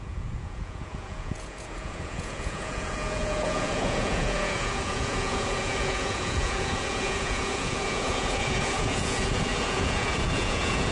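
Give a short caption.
An electric locomotive and a long intermodal freight train of pocket wagons carrying semitrailers roll past on the line.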